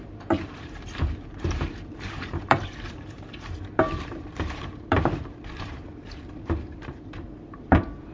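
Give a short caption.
Kitchen work: scattered knocks and clinks of utensils and dishes.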